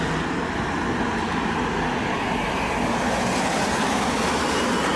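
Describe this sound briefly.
Ambulance siren in wail mode.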